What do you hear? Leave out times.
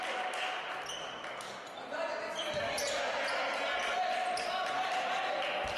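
Basketball being bounced on a sprung wooden gym floor with players' voices, echoing in a large hall.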